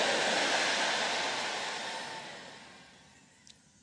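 A large congregation's shouted amen and cheering, loud at first and dying away over about three seconds.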